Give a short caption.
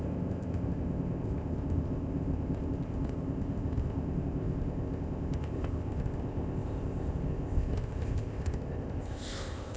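Inside a motor vehicle travelling along an expressway.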